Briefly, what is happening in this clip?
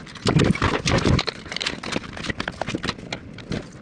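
Irregular clicks, knocks and clatter of hand tools on metal, mixed with crinkling handling noise, as a Bennett hydraulic trim tab actuator is taken apart.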